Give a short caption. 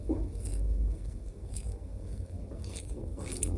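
Close-miked eating sounds: chewing with scattered short, crackly mouth clicks, while fingers mix rice into curry sauce.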